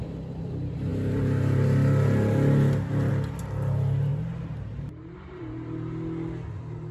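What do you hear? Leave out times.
Rally cars at full throttle on a gravel stage, engines revving and climbing in pitch through the gears as they come past, in three separate runs.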